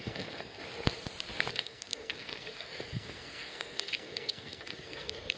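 Freezing rain ticking irregularly on the camera and clothing over a steady hiss, while someone walks on snow.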